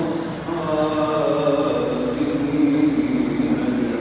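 A man's solo voice chanting an Arabic Islamic supplication through a microphone, holding long ornamented notes that slide slowly up and down in pitch.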